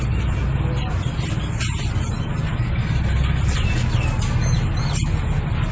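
Steady low background hum and noise, with a few faint high chirps about four seconds in.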